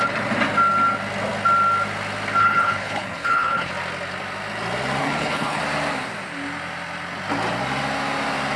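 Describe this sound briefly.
2011 Case 580N backhoe's 4.5-litre four-cylinder turbo diesel running and revving up and down several times as the machine manoeuvres.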